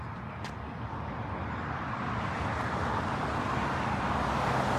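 Road traffic noise: a steady rushing sound over a low rumble that swells louder.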